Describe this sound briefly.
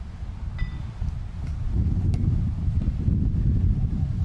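Low wind rumble on the microphone.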